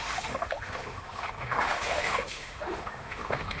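Hands rummaging through a fabric bag for a bandage: scattered rustles and small clicks, with water lapping softly.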